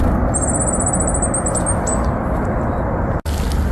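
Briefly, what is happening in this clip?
Small wild songbirds giving short, high chirps and calls again and again over a steady low background hiss.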